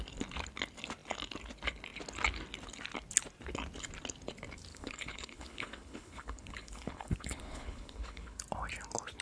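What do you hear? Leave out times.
Close-miked chewing of Thai shrimp fried rice, with wet mouth sounds and many small clicks. Now and then a metal fork scoops rice from the pineapple shell.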